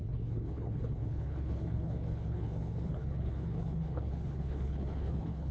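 Lifeboat tender's engine running with a steady low hum, with wind on the microphone and the wash of water alongside.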